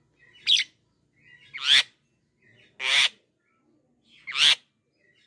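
Javan myna (white-vented myna) calling: four loud, short calls about a second and a half apart, each led in by a fainter note.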